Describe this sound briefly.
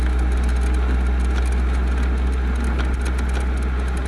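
Unmodified exhaust of a Toyota Supra 2.5GT's straight-six, driven in town and short-shifted at about 1500–1900 rpm: a deep, steady low drone under light throttle.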